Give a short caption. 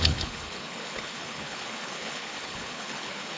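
A few chopping blows on the tops of wooden wall stakes.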